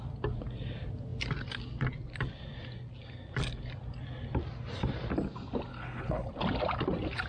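Irregular knocks, clicks and rattles of gear and a fish being handled aboard a fishing kayak, a few of them sharper and louder near the end, over a steady low hum.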